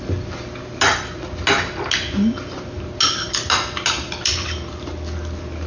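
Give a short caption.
Eating sounds: chewing, and a metal spoon clinking and scraping against a ceramic bowl at irregular moments.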